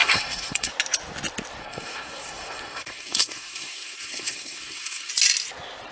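Small metal clicks and clinks from a Tecumseh carburetor's bowl retention nut and fuel bowl being unscrewed by hand over a metal drip tray. There is a quick run of light clicks at first, then two sharper single clicks, one near the middle and one near the end.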